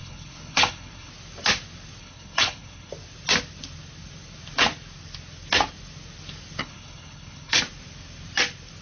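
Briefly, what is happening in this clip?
Machete chopping into an upright wooden pole braced on a stone block.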